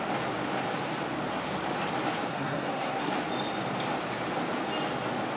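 Cloth duster rubbing across a chalkboard in repeated wiping strokes, over steady background room noise.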